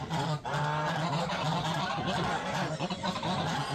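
A flock of domestic waterfowl calling noisily, with many calls overlapping and running on without a break.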